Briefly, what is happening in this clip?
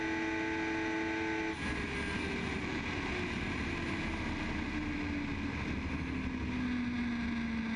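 Superbike engine at speed with heavy wind rush. It holds steady revs.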